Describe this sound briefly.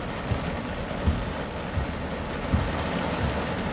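Heavy rain pelting a car's windshield and roof, heard from inside the cabin.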